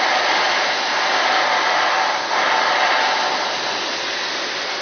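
A steady hiss of rushing air with no distinct pitch, easing off a little after about four seconds.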